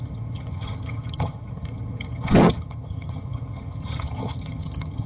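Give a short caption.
Pug chewing a bite of chicken and licking its lips: scattered soft wet smacks.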